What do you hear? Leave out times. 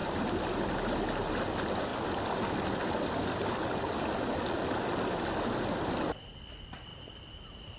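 Edited nature ambience.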